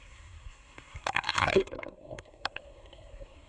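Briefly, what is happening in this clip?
Muffled water sound recorded underwater by a submerged camera: steady swishing and gurgling.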